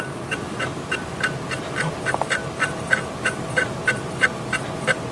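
Metal tool dragged over the scored surface of a hard-drive platter that a head crash has left as rough as sandpaper, giving faint, light ticks about three times a second.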